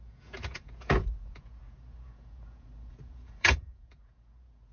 Sound effects > Vehicles
Glove Box Open-Close
Jeep Wrangler Sahara Glove Box is opened and closed.
car, Jeep, glovebox, vehicle